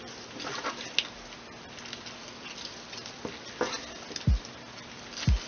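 Wet squishing and rustling of hands working seasoning paste into salted napa cabbage leaves in a stainless steel bowl, with scattered small clicks and a few dull thumps in the second half.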